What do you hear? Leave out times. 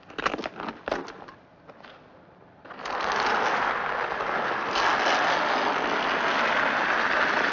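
A man's limp body being dragged by a rope along a tarmac road: a few scattered scuffs and clicks.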